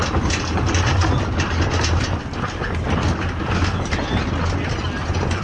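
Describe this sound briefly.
Yacht's sheet winch being cranked with a winch handle, its pawls clicking rapidly and continuously, over steady wind noise on the microphone.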